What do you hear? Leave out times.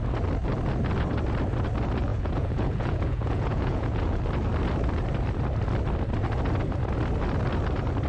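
Wind noise on the microphone of a moving Triumph 900cc motorcycle, over a steady low rumble from its engine and road at a constant cruising speed.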